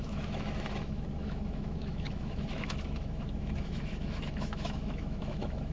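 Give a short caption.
Steady low hum of a car idling, heard from inside the cabin, with brief rustles and a few small clicks of paper fast-food packaging being handled.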